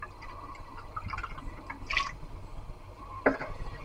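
Light beer poured from an aluminium can into a glass: a faint trickle and fizz, with scattered small ticks and pops.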